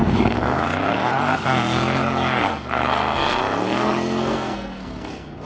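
Car engine revving hard in repeated pulls, its pitch climbing and dropping about three times before falling away near the end, as the car spins its wheels on the road.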